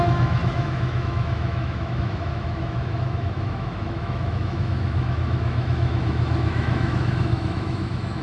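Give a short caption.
Freight train of double-stack container cars rolling past.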